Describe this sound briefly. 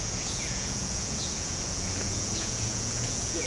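Cicadas buzzing in one steady high-pitched drone, with a few faint short chirps over it and a low rumble underneath.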